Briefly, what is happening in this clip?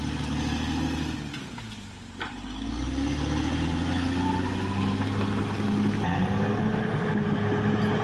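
Caterpillar D6R XL bulldozer's diesel engine working steadily.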